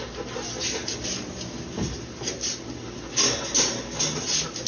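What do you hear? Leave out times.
A dog panting inside a wire crate.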